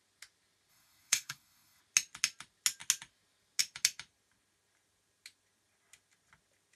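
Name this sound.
switch buttons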